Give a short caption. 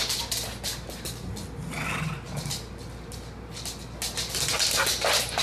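Two dogs play-fighting.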